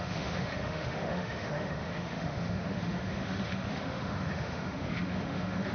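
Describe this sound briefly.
Ducks giving a few short, scattered quacks.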